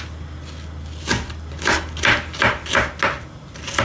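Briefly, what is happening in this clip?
Kitchen knife chopping onion on a plastic cutting board.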